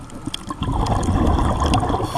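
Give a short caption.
Scuba diver breathing through a regulator underwater, about eight breaths. Each breath is a short high hiss of the regulator on the in-breath.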